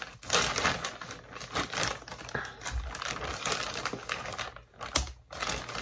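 Crinkly yarn packaging crackling irregularly as skeins of yarn are handled and taken out of it.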